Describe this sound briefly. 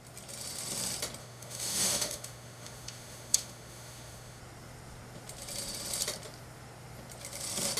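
Industrial lockstitch sewing machine stitching suit-trouser wool in a few short runs, starting and stopping as the fabric is guided.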